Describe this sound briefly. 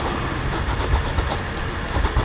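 Colored pencil rubbing on paper in quick, faint back-and-forth shading strokes.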